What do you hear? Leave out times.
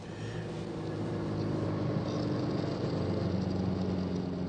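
A few light clicks.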